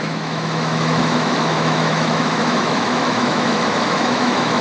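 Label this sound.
diesel locomotive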